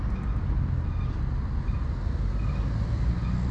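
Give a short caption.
Steady road traffic from passing cars.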